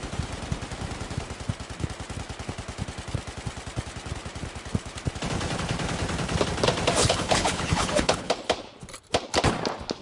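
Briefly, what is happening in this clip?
Battle gunfire: rapid, continuous machine-gun fire with scattered single shots.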